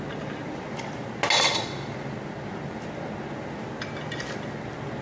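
Kitchen utensils set down at a wooden chopping board: one sharp clink with a short ring about one and a half seconds in, a faint tick just before it, and a few light knocks near the end.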